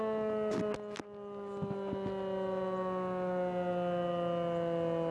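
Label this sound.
siren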